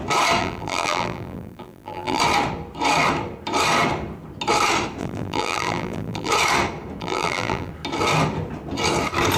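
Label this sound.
metal file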